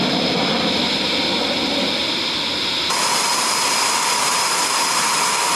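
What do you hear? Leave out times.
Jet noise of a Eurofighter Typhoon's twin EJ200 turbofans as it flies past overhead.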